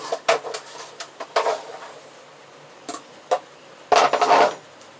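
A plastic chair being picked up, carried and set down on the floor: a series of knocks and scrapes, the loudest and longest about three and a half seconds in as its legs come down, and another knock near the end.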